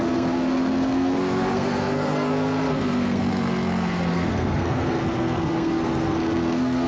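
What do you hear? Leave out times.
Late model race car's V8 engine at race pace, heard from the cockpit: it holds high revs down each straight.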